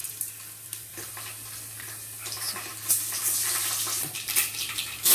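Fenugreek seeds crackling quietly in hot oil in an aluminium pot. Near the end comes a sudden loud sizzle as wet ground masala hits the hot oil.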